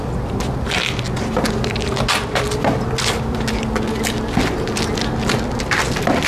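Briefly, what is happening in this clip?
Freeball rally on an asphalt court.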